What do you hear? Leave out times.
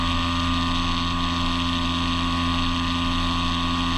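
Electric brushless motor and propeller of an Apprentice S 15e RC airplane whining in flight, with airflow hiss.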